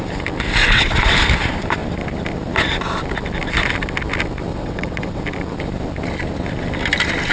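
A hooked fish thrashing and splashing at the water's surface in several bursts, with one sharp click a little over two and a half seconds in, over a steady background rush.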